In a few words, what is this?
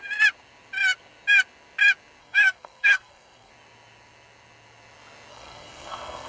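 turkey call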